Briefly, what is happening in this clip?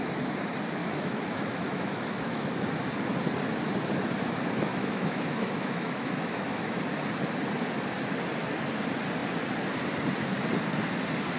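Ocean surf breaking and washing up a sandy beach, a steady rushing noise.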